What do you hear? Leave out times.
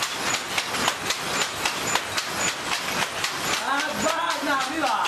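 Wooden fly-shuttle hand looms at work: a dense, steady clacking of shuttles and beaters, with voices now and then.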